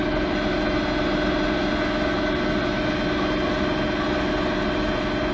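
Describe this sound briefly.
Electric outboard built from a 2,000-watt e-bike motor in a Sears outboard shell, running steadily at part throttle while the boat is under way: an even hum of several held tones over the rush of water from the propeller wash and wake.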